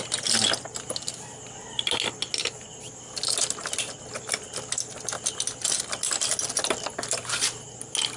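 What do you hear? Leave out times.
Hard seashells, spider conchs among them, clicking and clattering against each other and the basin as the catch is handled, in many irregular sharp clicks and knocks.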